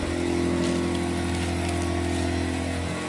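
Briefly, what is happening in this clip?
Hoover Junior 119 upright vacuum cleaner running steadily while pushed over carpet. Its motor hum shifts in pitch a few times.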